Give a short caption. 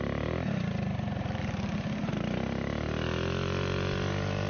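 Mini bike's small single-cylinder engine running hard under the rider, its pitch rising and falling again and again as the throttle is opened and eased off.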